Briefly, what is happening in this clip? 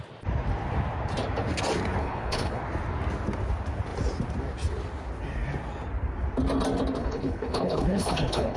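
A short laugh.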